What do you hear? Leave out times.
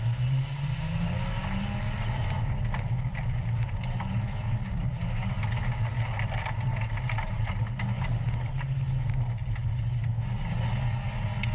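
Stock car engine heard from inside its stripped cabin. It idles steadily.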